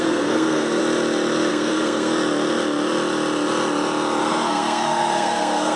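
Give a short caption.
Turbocharged Pro Stock diesel pickup pulling a weight sled at full throttle, its engine loud with a steady, held pitch.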